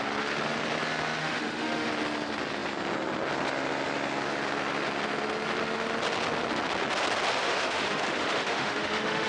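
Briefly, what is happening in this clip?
Onboard sound of a 125 cc four-stroke racing motorcycle engine at racing speed.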